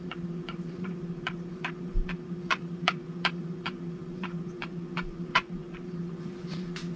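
A fret rocker clicking against the frets of a Harley Benton TE-62CC Telecaster's neck as it is rocked across them, a string of light sharp ticks about two to three a second over a low steady hum. The clicks are the tool tipping on frets that sit slightly high.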